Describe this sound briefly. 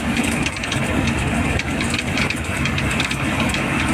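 Inside a moving bus: the engine runs steadily under road noise, with a constant fine clatter of rattling fittings.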